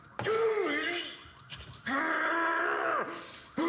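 A person's drawn-out wordless vocal sounds: a short bending call, then a longer held one about two seconds in.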